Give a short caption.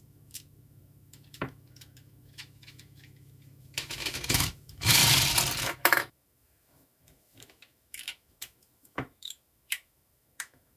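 LEGO bricks and plates clicking and clattering as hands pull them apart, sort them and press them together on a plastic baseplate. Sharp single clicks come throughout, with two longer rattling stretches.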